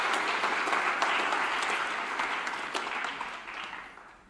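Audience applauding, steady at first and dying away over the last second or so.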